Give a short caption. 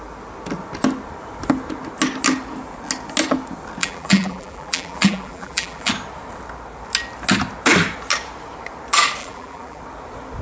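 Hand pop riveter pulling 4.8 mm rivets to fix a cockspur window handle's base to an aluminium window frame: a quick run of sharp clicks in two bursts with a short pause between.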